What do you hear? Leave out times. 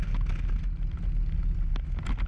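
Wind buffeting the microphone of a moving camera, with wheels rattling over a gravel road.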